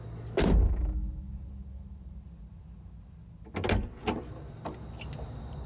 Sound effects > Vehicles
Jeep Wangler Back Hatch Tailgate Door
The back hatch or tailgate on a Jeep Wrangler Sahara, closed and opened a few times.
automobile, car, door, hatch, metal, vehicle